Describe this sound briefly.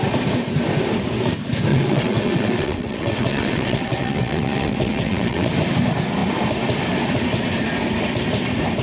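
Mewar Express passenger train running at speed, a steady rumble of coaches with the clickety-clack of wheels on the rails.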